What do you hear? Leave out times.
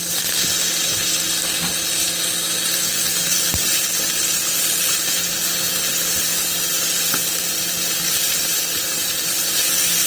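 Slices of pork belly sizzling steadily in a frying pan.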